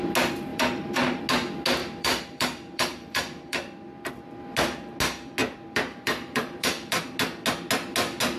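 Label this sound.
chipping hammer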